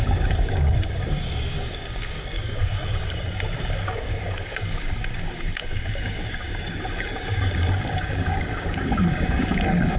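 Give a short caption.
Muffled underwater noise picked up by a camera in a waterproof housing as the diver swims along the bottom.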